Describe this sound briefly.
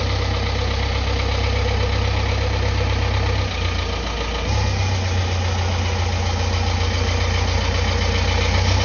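JCB 3DX Eco backhoe loader's diesel engine running steadily up close, its low engine note shifting abruptly a few times.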